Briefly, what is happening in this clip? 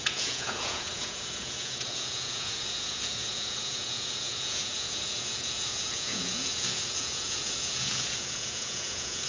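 LEGO Technic logging truck's Power Functions electric motor whirring steadily through its plastic gearbox and gear train as it works the crane arm.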